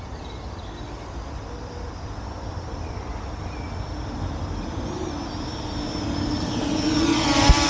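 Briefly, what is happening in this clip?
Parrot Anafi quadcopter's motors and propellers whining in flight.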